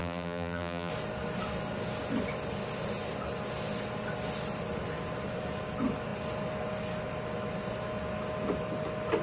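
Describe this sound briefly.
Paper towel rubbed around the inside of a nonstick wok in several short hissy strokes, with a few light knocks. A steady hum runs underneath.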